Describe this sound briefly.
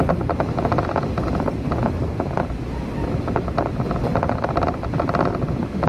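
Diesel railcar running along the line, heard from inside the carriage: a steady rumble of engine and wheels with frequent irregular clacks and rattles from the wheels and bogies over the track.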